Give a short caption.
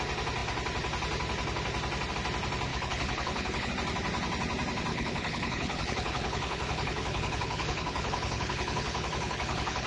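Engine-driven mobile rice mill with a Daichi N70 rice polisher running under load while milling rice. It makes a steady machine din with a fast, even pulsing from the engine and a steady whine.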